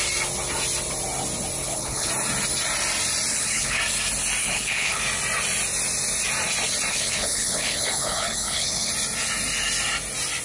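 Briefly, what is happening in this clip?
Compressed-air spray gun hissing steadily as it sprays down a bare engine block.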